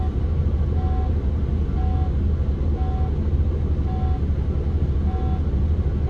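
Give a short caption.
City bus engine running steadily, heard from inside the bus as a low rumble.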